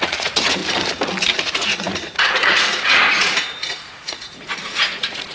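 A scuffle of movement: shuffling, rustling and scattered knocks, with a louder rush of noise about halfway through.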